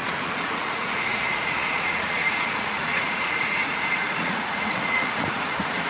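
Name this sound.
vehicle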